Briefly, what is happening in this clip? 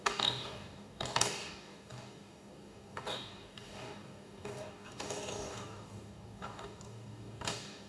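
Small plastic Lego pieces clicking and clattering as they are picked from a pile on a wooden table and pressed together: about a dozen sharp, irregular clicks.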